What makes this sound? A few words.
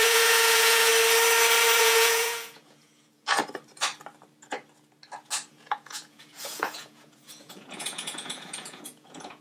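sander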